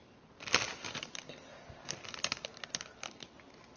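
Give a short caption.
Candy wrapper crinkling and tearing as it is pulled off a sweet.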